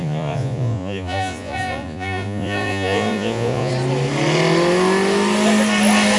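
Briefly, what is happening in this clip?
Two rally cars in turn taking a hairpin, their engines revving hard, the pitch rising and falling as they brake, shift and accelerate away.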